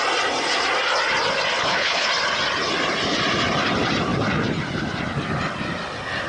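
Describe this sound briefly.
Kingtech K140 model jet turbine of an RC F1 Fortune jet running at flying speed, a continuous hissing jet sound.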